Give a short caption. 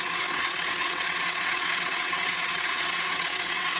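Direct-drive pillar drill motor running at about 1200 RPM with an end mill cutting along the edge of a metal bar, a steady, slightly chattery milling cut.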